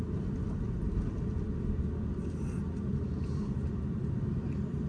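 Steady low rumble of an Airbus A350-941's cabin on the ground after landing: engines and airframe heard from inside the passenger cabin.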